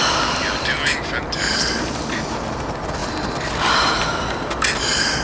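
A woman taking deep breaths through her mouth in the Wim Hof breathing method: two long breaths about four seconds apart, with a shorter one between.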